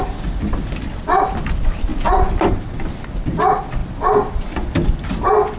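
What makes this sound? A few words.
footsteps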